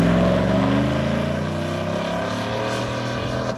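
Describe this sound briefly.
2014 Chevy Silverado's 5.3-litre V8 running through straight-piped dual exhaust.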